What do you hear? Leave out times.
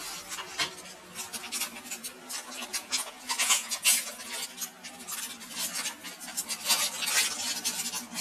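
Rustling and crinkling of plastic packaging, handled with cotton-gloved hands as a handheld recorder is unwrapped.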